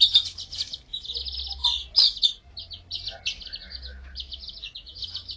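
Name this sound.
chick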